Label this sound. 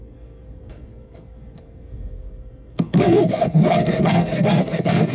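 jeweller's saw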